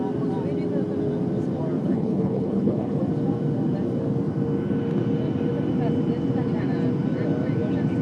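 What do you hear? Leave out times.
Jet airliner cabin noise on final approach: a steady rush of engines and airflow heard from inside the cabin.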